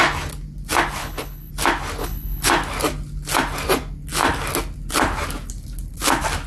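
Large kitchen knife chopping green onion leaves on a plastic cutting board: a steady series of sharp knocks of the blade on the board, about one a second.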